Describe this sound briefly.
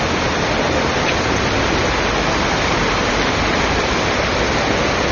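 Heavy rain falling steadily on dense forest foliage, mixed with the rush of a flooded, muddy stream.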